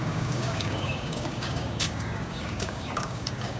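Engine oil pouring from a plastic jug into a funnel in the engine's oil filler, over a low steady hum with a few faint clicks.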